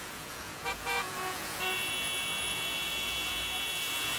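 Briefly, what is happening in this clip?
Car horns honking in a traffic jam: several long, steady blasts at different pitches, some overlapping, with a couple of short toots in between. A rushing swell follows.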